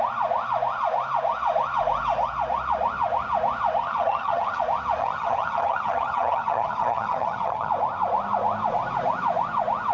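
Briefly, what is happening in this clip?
Fire engine siren on an emergency call.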